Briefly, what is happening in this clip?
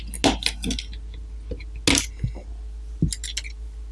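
Irregular sharp clicks and light taps of a plastic pry pick working flex-cable connectors loose inside an opened smartphone, with the cable being lifted out.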